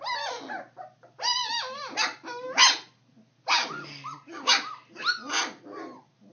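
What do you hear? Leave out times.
Four-week-old Goldendoodle puppies barking and yipping in a quick run of short, high-pitched calls, one after another.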